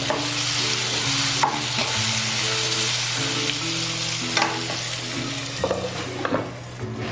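Raw mango pieces sizzling in hot oil in a nonstick kadhai while being stirred with a spatula, the spatula scraping and tapping against the pan now and then. The sizzle gets quieter near the end as a glass lid goes on the pan.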